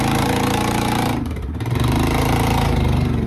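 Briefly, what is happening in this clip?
Quad bike engine running and revving up and down as it pulls a round hay bale on a bale carrier, with a few clanks along the way.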